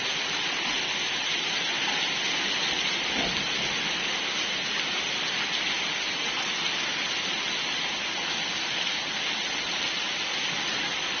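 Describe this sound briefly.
Heavy rain falling steadily, an even hiss of rain on the ground, with a few brief louder taps.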